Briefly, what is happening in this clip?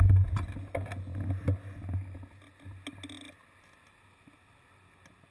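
Steady loud rumble of wind and road vibration on a seat-post-mounted GoPro Hero 2 as the bicycle rides along a city street.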